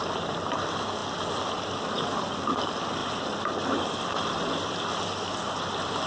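Mutton pieces sizzling steadily in hot oil in a karahi on high flame, with a few light clicks of a spatula against the pan as the meat is stirred.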